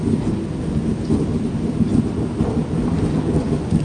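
Low, uneven rumbling and rustling from a clip-on microphone rubbing against vestments as its wearer walks.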